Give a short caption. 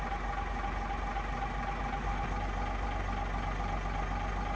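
Gardner 6LXB straight-six diesel engine of a 100 kVA generator set starting.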